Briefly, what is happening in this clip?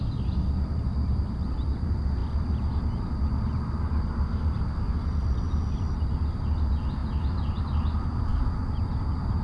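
Open-field ambience.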